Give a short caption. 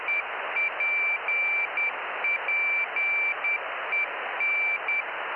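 Jugnu satellite's CW telemetry beacon received by radio: a single high beep tone keyed on and off in Morse code over steady receiver hiss.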